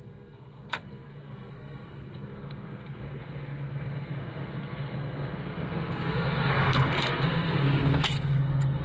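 A diesel car's engine being started, heard from inside the cabin. There is a click about half a second in, then the sound builds over several seconds, with a stretch of starting noise and clicks near the end before the engine settles to a steady idle.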